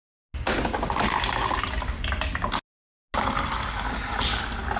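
Water pouring from a water dispenser's spout into a foam cup, a steady splashing hiss. The sound drops out to silence twice, briefly.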